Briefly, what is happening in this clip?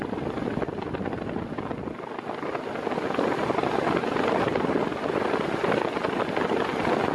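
Mondial Turbo Force 8 40 cm, 140 W floor fan running fast with a four-blade propeller fitted in place of its eight-blade one: a steady, loud rush of air from the blades, wavering slightly in level.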